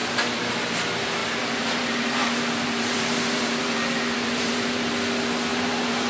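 Steady electrical hum and fan hiss from powered machinery at rest, with one constant low tone and a second, higher tone joining about a second in. A few faint clicks near the start.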